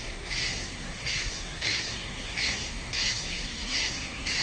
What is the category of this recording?
Soundscapes > Nature